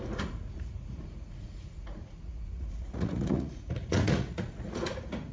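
Pliers and metal stringing tools clattering as they go into the plastic tool drawer under a stringing machine's control panel, and the drawer being pushed shut. A few light knocks early on, then a cluster of sharper clacks in the second half.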